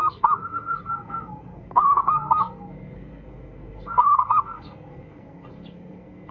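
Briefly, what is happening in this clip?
Zebra dove (perkutut) cooing its rhythmic call over and over.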